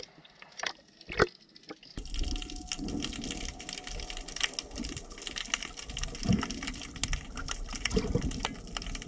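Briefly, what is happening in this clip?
Underwater sound picked up by a diving camera: rushing, bubbling water with scattered sharp clicks and knocks.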